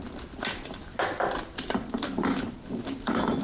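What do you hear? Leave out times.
Irregular small clicks and rattles of plastic plug connectors and wires being wiggled and pulled out of a Yamaha PW-X e-bike motor's housing.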